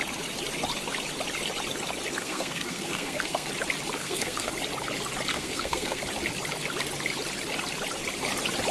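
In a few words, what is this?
aquarium filter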